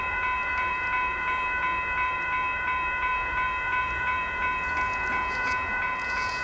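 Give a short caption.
Railroad grade-crossing warning bell ringing in a steady, even rhythm.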